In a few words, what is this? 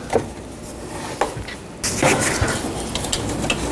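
ratchet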